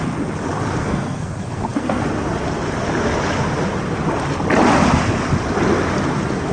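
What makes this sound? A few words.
waves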